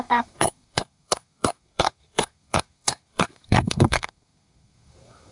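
A series of sharp clicks, evenly spaced at about three a second, ending in a quick flurry of clicks about four seconds in.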